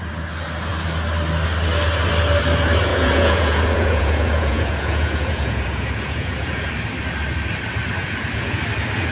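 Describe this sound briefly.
Antyodaya Express passenger train running past on the track.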